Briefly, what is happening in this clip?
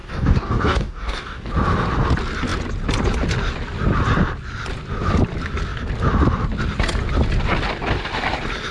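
Mountain bike riding down a dirt and rock trail: knobby tyres rumbling and scraping over the ground, with the bike rattling and knocking over the bumps throughout.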